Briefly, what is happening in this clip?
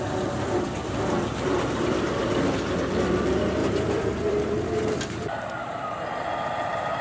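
Antique trucks driving past one after another.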